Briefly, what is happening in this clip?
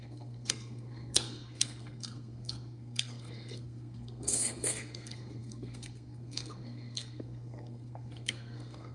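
Close-up eating of seafood-boil crab legs: irregular crunches and sharp shell cracks with wet chewing in between.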